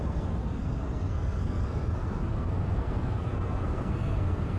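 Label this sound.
traffic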